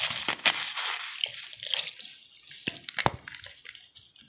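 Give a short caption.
Cornstarch pieces coated in blue iron oxide being squeezed and crushed by hand in water: a continuous run of wet crunching and fine crackling, with drips of water.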